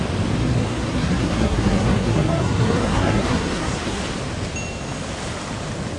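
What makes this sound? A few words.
ocean surf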